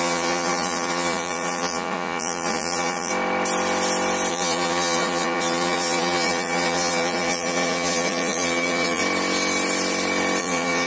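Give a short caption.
Gravity-feed air spray gun hissing as paint is sprayed, the hiss breaking off briefly several times as the trigger is let go, over a steady mechanical hum.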